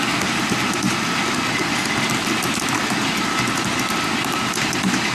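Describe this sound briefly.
Typing on a computer keyboard: irregular runs of key clicks with pauses between them, over a steady background hiss.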